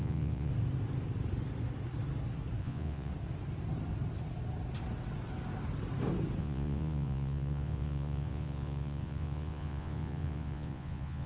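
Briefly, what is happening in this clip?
Busy street traffic dominated by motorbikes and scooters passing close by, along with cars, a truck and a bus, their engines rising and fading as they go past.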